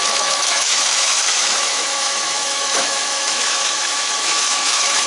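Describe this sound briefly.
EarthPack FR-102-V3 horizontal flow-wrap packaging machine running: a steady motor whine with film rustling and crackling.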